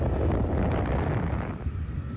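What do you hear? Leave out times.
Wind buffeting the microphone on a moving motorbike, over a low engine rumble.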